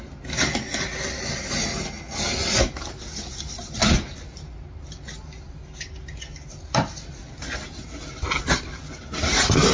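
A box-cutter knife slicing and scraping through packing tape on a cardboard box, with a sharp knock about three and a half seconds in and a smaller one a few seconds later. Near the end, cardboard rubbing and rustling as the box is handled.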